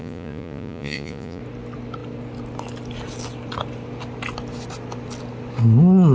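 A person eating a mouthful of nasi pecel with fried tempeh: quiet chewing with small scattered crunches and clicks over a steady low hum. Near the end comes one loud, drawn-out hummed "mmm" of enjoyment, rising then falling in pitch.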